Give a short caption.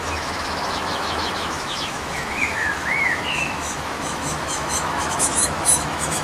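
Great tit fledglings giving rapid, very high-pitched begging calls in repeated bursts, with a few lower, curving chirps among them in the first two-thirds.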